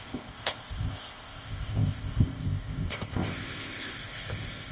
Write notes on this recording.
20 euro di benzina in una notte piovosa. ho appoggiato il mio Zoom H2N sulla pompa di benzina e poi ho fatto i 20 euro, purtroppo si sente il vento